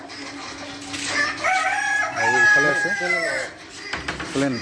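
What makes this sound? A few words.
chicken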